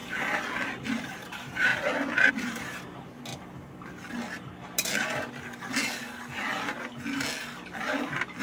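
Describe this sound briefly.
A metal spatula scrapes and clinks against an aluminium wok as it stirs a milk mixture of garlic and ginger, in repeated irregular strokes.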